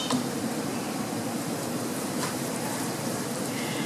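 Silicone spatula stirring chopped onion and spices in a stainless steel frying pan, with a couple of light clinks against the pan near the start over a steady low hiss of cooking.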